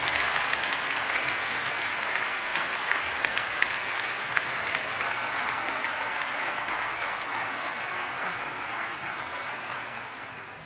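Large audience applauding, a dense, steady clatter of many hands clapping that dies away over the last few seconds.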